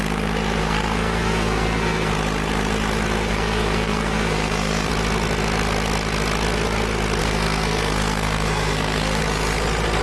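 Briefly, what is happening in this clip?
Farm tractor engine running steadily under the load of pulling a two-bottom moldboard plow through sod.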